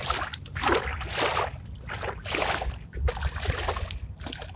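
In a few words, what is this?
lake waves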